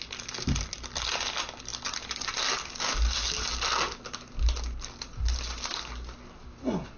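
Foil booster-pack wrappers of Pokémon trading cards crinkling and tearing in irregular bursts as packs are opened by hand.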